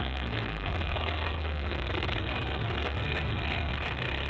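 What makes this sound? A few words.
ATV engine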